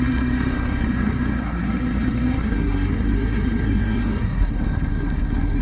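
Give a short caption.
BMW R1250 boxer-twin motorcycle engine running steadily on the move.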